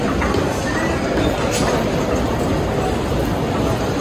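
Large airport terminal hall ambience: a steady wash of background noise from the hall, with a few scattered sharp clicks of footsteps on the hard floor.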